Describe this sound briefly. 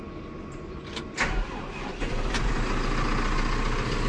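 Fendt tractor's diesel engine starting cold after glow-plug preheating.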